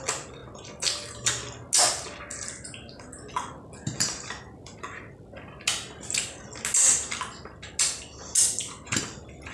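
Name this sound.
food mixing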